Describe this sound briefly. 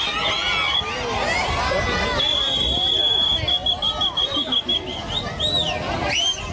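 Whistles blown again and again over crowd chatter.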